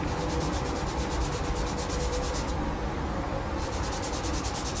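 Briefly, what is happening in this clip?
A soft dry pastel stick scratching across paper in rapid back-and-forth hatching strokes, in three bouts with short pauses between them.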